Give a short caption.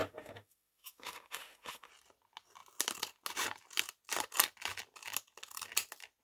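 Scissors cutting across the top of a plastic blind bag.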